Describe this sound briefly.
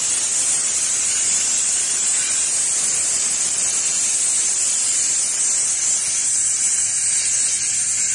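Compressed-air blow gun on an air hose hissing steadily as it blows dust and dirt out of an engine bay, the hiss changing a little as the nozzle moves over the engine.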